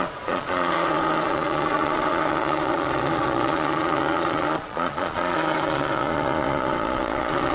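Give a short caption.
Tatra 813 8x8 truck's diesel engine working hard under load, climbing a steep muddy slope, with black smoke from its exhaust stack.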